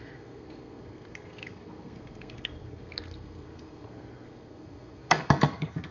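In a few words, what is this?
ice in glass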